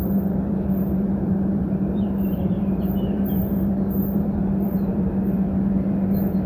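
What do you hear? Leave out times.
A steady low hum and rumble holding one constant tone, with faint high chirps of small birds now and then.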